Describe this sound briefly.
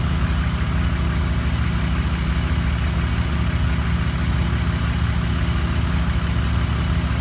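Engine running steadily at idle with a constant low hum, the motor of the power sprayer pumping termite treatment through the hose.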